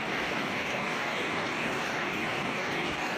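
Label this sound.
rain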